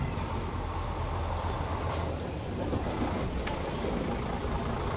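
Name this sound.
vehicle engine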